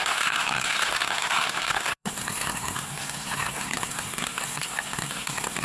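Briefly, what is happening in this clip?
Steady hiss of light rain with scattered pattering drops.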